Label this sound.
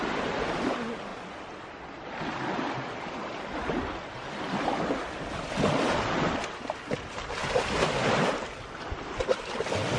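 lake waves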